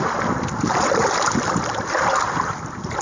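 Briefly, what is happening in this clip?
Wind buffeting the microphone in low, irregular rumbles, over water lapping and splashing around a canoe on the river.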